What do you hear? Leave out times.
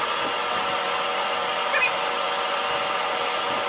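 Steady motor hum made of several constant tones.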